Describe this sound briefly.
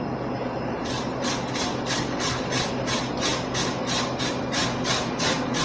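Carrot being grated on a metal box grater.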